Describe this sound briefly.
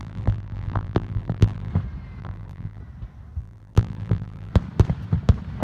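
Aerial fireworks shells launching and bursting: a dense run of sharp bangs and crackles over a low rumble.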